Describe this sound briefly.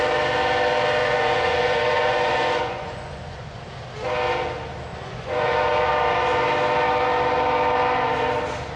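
Nathan K5HLL five-chime horn on a BNSF ES44AC diesel locomotive.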